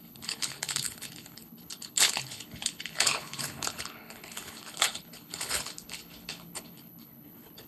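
Foil wrapper of a Pokémon TCG booster pack crinkling and tearing as it is opened, in an irregular run of crackles with a few louder rustles.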